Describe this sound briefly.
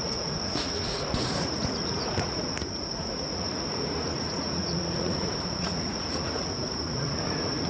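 An insect, cricket-like, keeps up one unbroken high-pitched trill over a loud, steady rushing noise, with a few faint clicks.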